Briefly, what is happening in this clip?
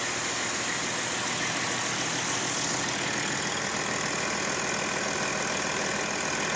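Detroit Diesel Series 60 12.7-litre inline-six diesel engine idling steadily, with the engine fan turning.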